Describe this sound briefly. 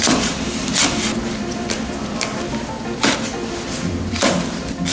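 Chef's knife slicing chili peppers and green onion on a wooden cutting board.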